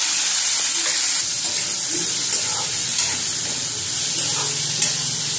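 Finely chopped onions and green chilli sizzling steadily in hot mustard oil in a kadhai as they are stirred, with a few light clicks of a utensil against the pan.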